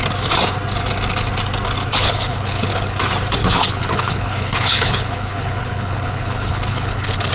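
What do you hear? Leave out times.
A sheet of paper being cut out along drawn lines: scattered short crisp cuts and paper rustling over a steady low hum.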